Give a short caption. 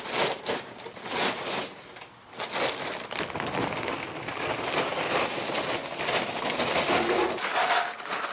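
Heavy paper charcoal bag rustling and crinkling as it is handled, while B&B compressed charcoal char-logs tumble out of it and clatter into a perforated metal charcoal basket, in a run of crackles and knocks.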